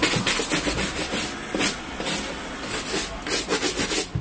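Hand brush scrubbing the suede upper of a boot in quick, uneven back-and-forth strokes, brushing off loose flaking suede fibres after wet cleaning. The strokes stop abruptly near the end.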